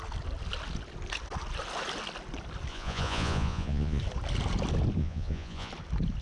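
Gusty wind buffeting an action camera's microphone: a low, uneven rumble that swells and drops throughout.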